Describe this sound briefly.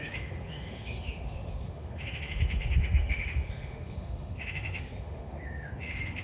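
Songbirds singing: a series of short trilling phrases, one after another.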